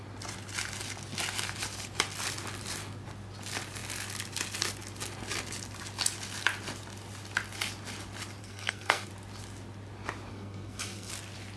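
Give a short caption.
Plastic shrink-wrap film being slit and peeled off a Blu-ray case, crinkling and crackling in irregular bursts. A few sharp clicks.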